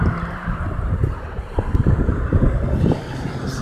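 Low, steady vehicle rumble with an engine hum that fades out under a second in, and a few light knocks.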